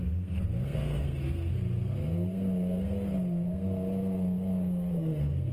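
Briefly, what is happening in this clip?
4x4 truck engine idling steadily.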